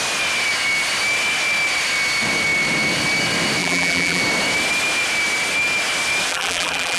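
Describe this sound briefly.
Jet turbine engine of a jet-powered Kenworth drag-racing truck running steadily: a high whine that wavers slightly in pitch over a loud rushing hiss, swelling now and then with a deeper rumble.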